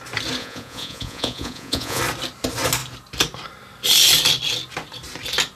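Miniature pull-back toy car being dragged back on the tabletop to wind its spring motor, with rubbing and quick clicking, then released: a short, loud whir about three and a half seconds in as the motor spins the wheels and the car runs up the plastic track. The car fails to make it all the way round the loop.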